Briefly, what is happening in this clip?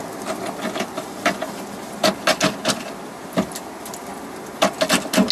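A hen pecking and shuffling in a straw-lined nest box while breaking into and eating an egg.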